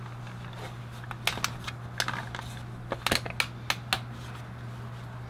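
Plastic engine-oil jug handled and wiped with a paper towel while its screw cap is twisted off: a scatter of short sharp plastic clicks and scrapes in the middle, over a steady low hum.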